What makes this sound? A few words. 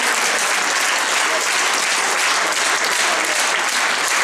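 audience applause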